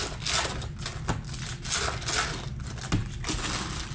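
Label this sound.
plastic wrapper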